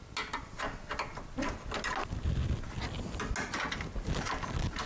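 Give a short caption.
Irregular clicks, taps and snaps of a screwdriver and plastic clips as a plastic guard is pried out of a car's radiator support, a few sharper snaps standing out among them.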